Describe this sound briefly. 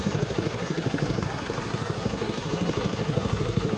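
Geological survey rig hammering a survey tube into the ground: a steady, rapid machine pounding, a 'dadada', with its motor running underneath.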